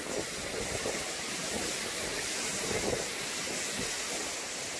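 Waterfall pouring into its plunge pool: a loud, steady rush of falling and churning water. It cuts off abruptly near the end.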